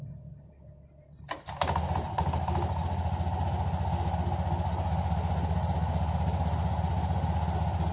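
Honda Genio scooter's 110 cc single-cylinder engine starting about one and a half seconds in, then idling steadily with the CVT cover off, the drive belt and pulleys spinning in the open. It runs smooth, with no jingling rattle from the CVT, its belt turning evenly.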